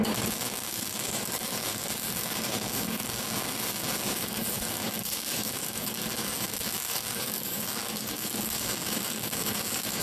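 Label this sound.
welder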